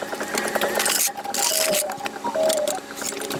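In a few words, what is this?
tow dolly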